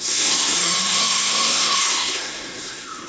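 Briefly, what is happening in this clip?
Corded electric drill boring into the wooden top of a deck post, with a steady motor whine. It runs in two goes.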